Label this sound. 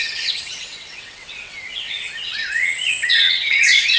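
birds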